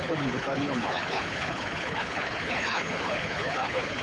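Steady traffic noise from cars crawling through floodwater on a road, with bystanders talking, their voices loudest in the first second.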